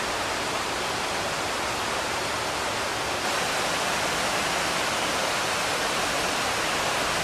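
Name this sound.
river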